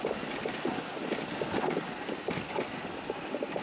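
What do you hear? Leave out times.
Nukeproof MegaWatt electric mountain bike riding down a dirt forest trail: tyre noise with frequent clicks and knocks from the bike going over roots and bumps.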